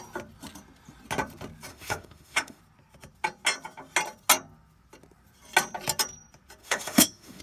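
Irregular clicks and light knocks of a transmission dipstick tube being worked by hand past exhaust headers, the tube tapping against the pipes and engine parts.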